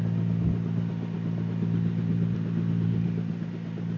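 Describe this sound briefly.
Helicopter flying, a steady engine and rotor hum with a fine rapid beat.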